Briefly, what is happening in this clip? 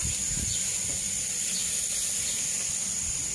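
Steady hiss of water spraying from a garden hose nozzle onto seedlings.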